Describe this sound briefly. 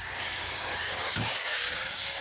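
Arrma Outcast RC truck, running a Surpass Hobby 4076 2000 Kv brushless motor on 6S, driving over grass and dirt with a faint motor whine.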